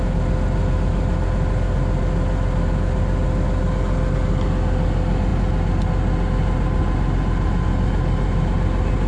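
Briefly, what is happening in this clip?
Tractor engine idling steadily.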